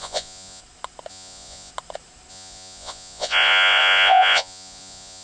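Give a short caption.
GME XRS Connect UHF CB radio speaker: a few faint clicks.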